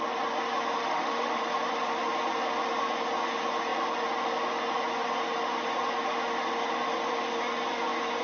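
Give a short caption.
Old base-station radio transceiver's speaker giving out a strong incoming transmission as a steady, loud rushing noise with a constant hum-like tone in it, the signal meter reading in the red near +30 dB.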